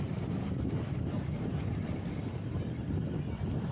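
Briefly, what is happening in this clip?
Wind buffeting the microphone: a loud, gusty low rumble with a fainter hiss of sea above it.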